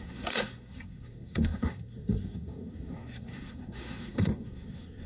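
A paperback picture book handled on a table: a brief paper swish, then two soft thumps as the book is closed and turned over onto its back cover.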